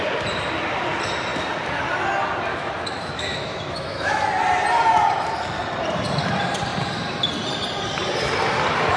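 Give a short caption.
Youth basketball game in a gym with a hardwood court: the ball bouncing on the floor, players and spectators calling out, all echoing in the hall.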